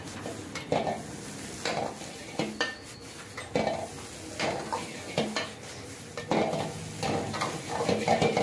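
Noodles sizzling in a wok over a high flame while a metal ladle scrapes and knocks against the wok about once a second, turning into a quick run of scraping near the end.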